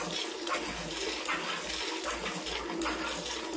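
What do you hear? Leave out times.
Hand-milking a cow: jets of milk squirting into a steel pail already partly full of milk, in a steady rhythm of alternating squirts.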